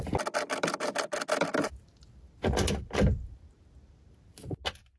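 Craftsman ratchet and socket clicking rapidly as a half-inch nut on the battery hold-down is tightened, stopping about two seconds in. Then two sharp knocks and a few faint clicks as the tool is moved.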